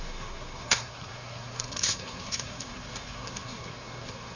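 Frozen tater tots going into a frying pan, with light crackling and a few clicks, one of them sharp about a second in, over a steady low hum.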